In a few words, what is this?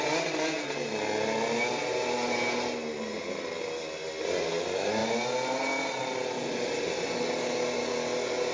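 motorcycle engine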